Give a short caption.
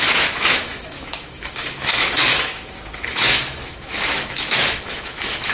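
Thin plastic mattress wrapping crinkling and rustling in irregular bursts as it is slit with a knife and pulled back by hand.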